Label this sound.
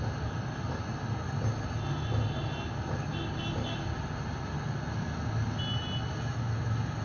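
background rumble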